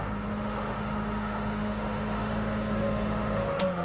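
Tractor engine running at a steady speed, its pitch dropping slightly near the end, with a single sharp click at the same moment.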